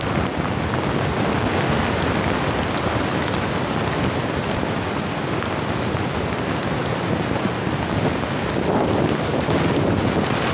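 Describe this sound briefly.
Steady hiss of driving snow in a near blizzard.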